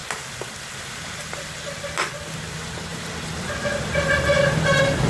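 A metal ladle clinks sharply against an aluminium wok three times: just after the start, about two seconds in, and near the end. From about three seconds a low engine rumble builds, with a horn-like honking tone for about a second and a half near the end.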